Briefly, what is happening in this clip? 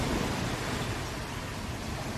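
Steady rain hiss.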